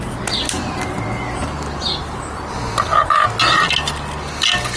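Light taps and clinks of a measuring spoon against a cast iron pot as dry rub is added to the braising liquid: two sharp clicks about half a second in, a quick cluster of taps around three to four seconds, and a couple more near the end.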